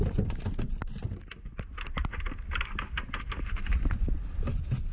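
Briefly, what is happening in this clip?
Wind buffeting the microphone in steady rain.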